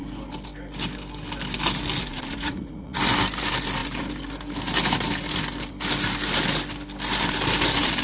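Plastic roasting bag crinkling as it is cut open with scissors and pulled apart. The crinkling grows louder about three seconds in.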